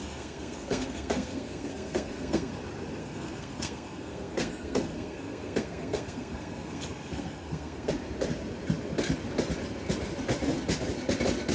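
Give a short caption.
Passenger coaches rolling past close by on jointed track.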